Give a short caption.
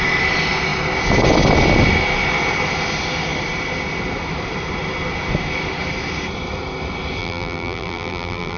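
Airbus A320 jet airliner taxiing, its engines giving a steady high whine over a broad rush that slowly fades.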